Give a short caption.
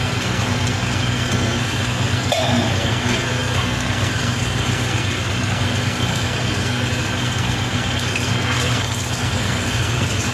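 Water poured again and again from a small steel bowl over a brass statue and splashing onto the floor, with the bowl scooping from a steel bucket of water, over a steady low hum.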